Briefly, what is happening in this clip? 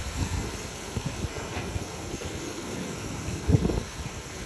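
Typhoon-force wind blowing in repeated gusts and buffeting the microphone.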